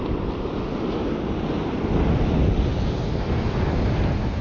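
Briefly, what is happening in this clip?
Ocean surf breaking and washing up the beach.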